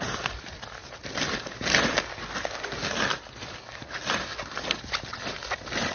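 Flowers and leafy stems crushed underfoot: uneven rustling and crunching as feet stomp through the flower bed, with crackling snaps of stalks.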